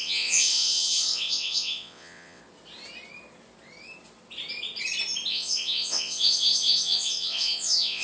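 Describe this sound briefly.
Goldfinch-hybrid nestlings begging while a parent feeds them.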